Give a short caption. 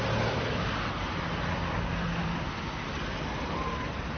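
Steady road noise of a car driving in traffic: a low engine hum under the rush of tyres and passing vehicles.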